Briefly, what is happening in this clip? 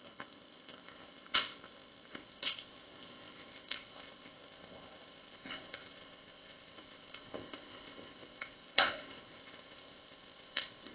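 A person eating a meal quietly with cutlery.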